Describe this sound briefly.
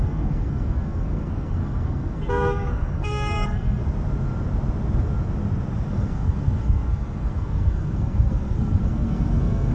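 City street traffic with a steady low rumble.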